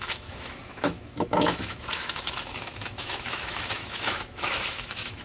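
Clear plastic parts bag crinkling and rustling as small resin model parts are handled and slipped into it, in short crinkles, the sharpest about a second in.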